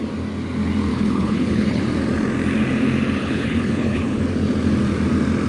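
Quarter midget race cars' small single-cylinder engines running as the field laps the track, growing a little louder about a second in.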